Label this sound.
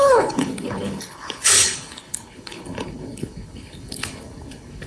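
monkey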